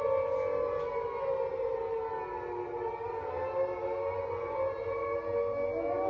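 Air raid siren wailing, a steady, full tone that sags in pitch about two and a half seconds in and climbs back up near the end.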